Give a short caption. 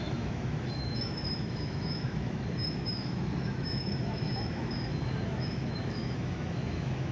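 Steady city street traffic din.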